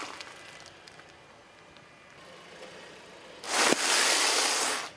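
Car tyre rolling onto a plastic bag of cornflakes and crushing them: a loud, dense crackling crunch lasting about a second and a half, starting a little past halfway, with a sharp crack near its start. A short crunch sounds right at the beginning, and a low steady car noise runs underneath.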